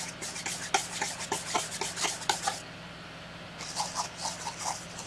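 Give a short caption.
Paintbrush bristles scrubbing acrylic paint into canvas in quick rasping strokes, in bursts with short pauses between.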